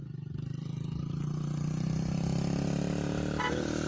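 A motor vehicle's engine accelerating, its pitch rising steadily as it gets louder, with a brief click about three and a half seconds in.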